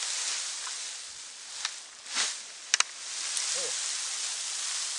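Dry straw rustling as it is handled and packed down, with a few sharp clicks about halfway through.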